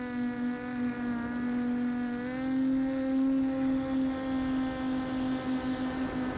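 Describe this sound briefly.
QAV400 quadcopter's brushless motors and propellers whining, heard close up from a camera on the frame.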